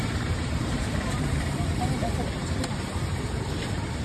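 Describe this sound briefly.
Steady rumble of street traffic with voices in the background.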